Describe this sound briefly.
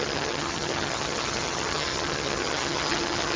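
Rotary bottle rinser for PET bottles running, its rinsing nozzles spraying water into the inverted bottles: a steady rushing hiss of water and machinery.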